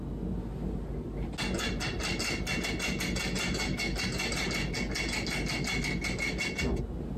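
Metal flour sifter sifting powdered sweetener: a rapid, rhythmic metallic rasp of about seven strokes a second. It starts about one and a half seconds in and stops near the end.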